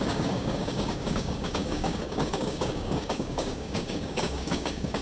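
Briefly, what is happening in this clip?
Passenger train running, its wheels clacking over the rail joints in an irregular run of sharp clicks over a steady rumble, heard from on board.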